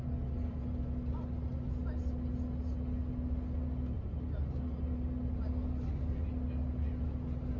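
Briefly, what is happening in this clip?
Scania DC9 230 five-cylinder diesel engine of a Scania L94UB city bus, heard from inside the passenger cabin, running steadily with its low drone.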